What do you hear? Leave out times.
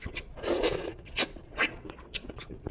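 A person eating soy-braised bullfrog close to a clip-on microphone: wet chewing and crunching with many small clicks throughout, louder in a few bursts.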